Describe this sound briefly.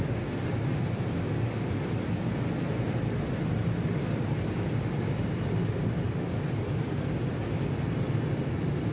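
Steady low rumble of a ship underway, heard on board, with no breaks or sudden sounds.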